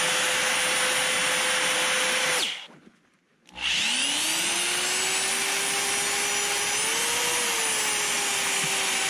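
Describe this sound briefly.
Corded electric drill driving a paddle mixer through a bucket of thick grease, stirring back in liquid that had separated out.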